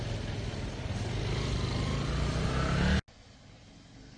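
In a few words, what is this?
motorcycle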